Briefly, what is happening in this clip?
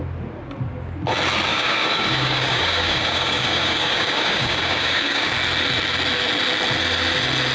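Magic Bullet blender motor running, blending a thick mix of petroleum jelly, aloe vera gel and olive oil.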